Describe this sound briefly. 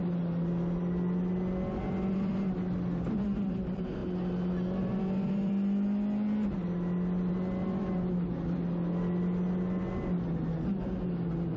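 Škoda Fabia R5 rally car's 1.6-litre turbocharged four-cylinder engine heard from inside the cockpit, held at high revs.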